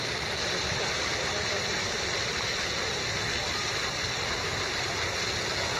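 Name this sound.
fountain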